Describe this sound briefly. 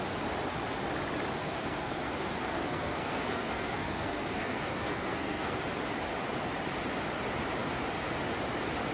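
The Hida River running in spate through a rocky gorge.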